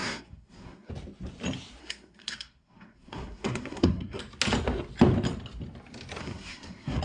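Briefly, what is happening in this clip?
Irregular knocks, thunks and clatter as a plastic milk crate and anchor hardware are handled and set in place on a kayak hull, with rustling between the knocks.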